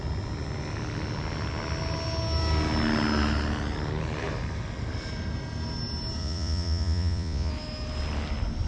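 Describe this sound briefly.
Electric 500-size RC helicopter (Beam Archon SE with a BMH 4015 brushless motor on 6S) in flight: a steady high motor whine over the low chop of the rotor blades, swelling and gliding in pitch several times as it moves about the sky.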